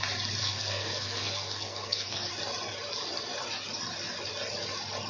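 Chicken frying in oil with onions in an aluminium pot: a steady sizzle that slowly fades, over a low steady hum, with one small click about two seconds in.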